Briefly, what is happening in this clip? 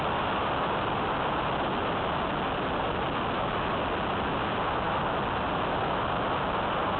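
Steady rush of airflow and the electric motor and propeller of an E-flite Apprentice S15e RC plane in flight, heard as an even, unchanging hiss through a small onboard camera's microphone.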